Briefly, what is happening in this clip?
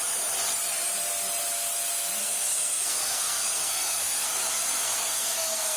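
Two 1500 W vacuum motors on a backpack run continuously, making a loud steady whine with rushing air as they pull air out of the hand-held suction pads. The whine's pitch shifts slightly a few times.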